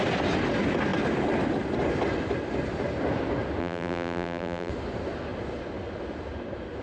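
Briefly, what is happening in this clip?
ChME3 shunting diesel locomotive hauling a mixed freight train past.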